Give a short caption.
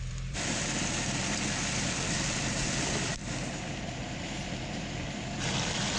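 Meat and vegetables sizzling in a pan over a camp stove: a steady hiss that jumps in level abruptly a few times.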